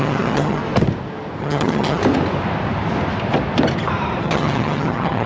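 Several sharp knocks and clicks as a Peterbilt semi truck's cab door and hood latches are handled, the loudest knock about a second in, over a steady low rumble.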